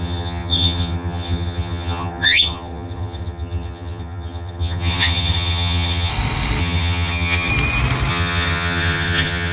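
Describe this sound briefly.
Cockatiel nestlings begging.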